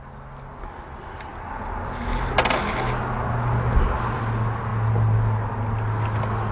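Small metal fittings being worked by hand on a model tank hull: scattered light clicks and a short rasping noise about two seconds in, followed by a low steady hum.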